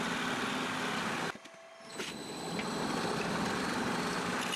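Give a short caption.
A part being trimmed with a cutting tool.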